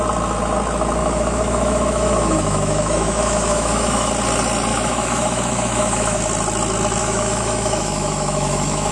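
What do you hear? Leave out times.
JCB 3DX backhoe loader's diesel engine running under working load as the loader bucket digs and carries soil, its pitch shifting a little with throttle.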